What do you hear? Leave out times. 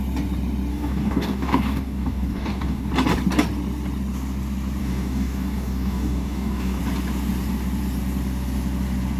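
Tracked excavator's diesel engine running steadily as it digs.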